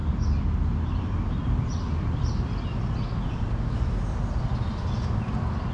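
Birds chirping repeatedly over a steady low rumble.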